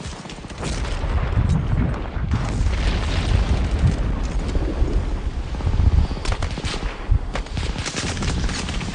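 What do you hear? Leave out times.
Battle soundscape.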